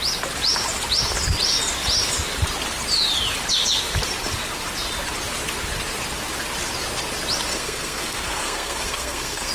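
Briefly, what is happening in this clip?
A songbird singing.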